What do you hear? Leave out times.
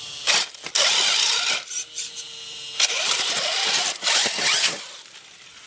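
Electric 1/8-scale RC monster truck driving over rocks and cobblestones: short bursts of motor whine rising and falling in pitch, with tyres scrabbling and the chassis knocking on the stone. It is loudest in two stretches in the first and middle parts.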